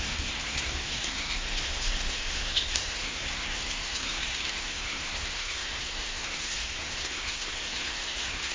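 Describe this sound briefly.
Steady rain falling: an even hiss scattered with small drop taps.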